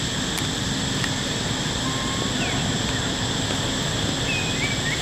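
Steady outdoor background: a constant low rumble under a steady high-pitched whine. There is a single sharp click about half a second in, and a few faint short chirps or squeaks in the second half.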